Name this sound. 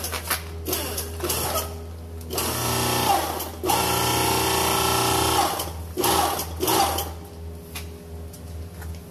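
hydraulic pump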